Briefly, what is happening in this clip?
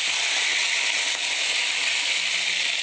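Whole fish frying in a pan of hot oil: a steady sizzle and crackle.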